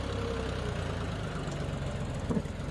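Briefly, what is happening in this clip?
John Deere 5050D tractor's three-cylinder diesel working hard under a heavy load, pulling a fully loaded soil trolley out of soft mud, its pitch rising and falling.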